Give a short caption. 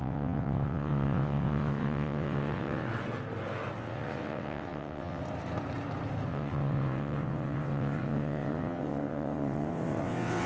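Several vintage caged sprint cars racing in a pack, their engines revving up and down in pitch as they lap.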